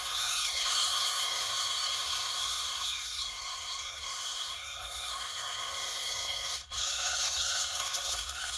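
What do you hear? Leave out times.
The small electric drive motors of a toy RC amphibious car whining as it runs through water. The pitch steps up and down as the throttle changes, and the motors cut out briefly several times when the throttle is released.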